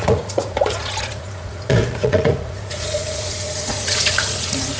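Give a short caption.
Water splashing and pouring in a stainless steel kitchen sink as blanched pork ribs are rinsed in a plastic bowl.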